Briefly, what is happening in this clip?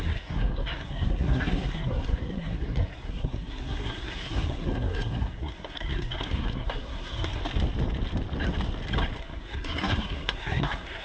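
Wind buffeting the microphone over the rumble and rattle of a mountain bike descending a rough dirt trail at speed, with many short knocks as the tyres hit roots and rocks.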